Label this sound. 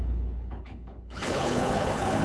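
power tool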